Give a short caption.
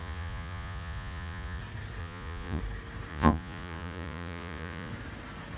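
2014 Toyota Tundra's 5.7-litre V8 idling steadily.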